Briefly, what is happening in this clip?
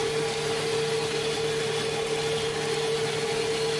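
Belt-driven wood lathe running with a steady hum while a hand-held chisel cuts the spinning rosewood blank, a high scraping hiss.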